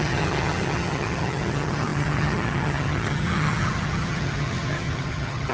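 Street traffic: motorbike and vehicle engines passing close by, swelling twice, with one sharp knock near the end.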